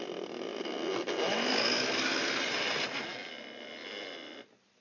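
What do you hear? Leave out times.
Model railway diesel locomotive hauling Inter-City coaches, starting off and running past close by. A short click and a low motor hum come first.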